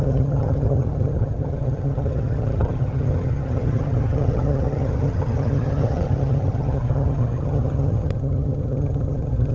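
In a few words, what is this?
wind noise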